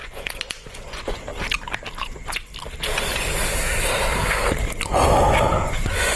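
Close-miked eating sounds: crisp crunching and chewing clicks for about three seconds, then a louder continuous rushing noise.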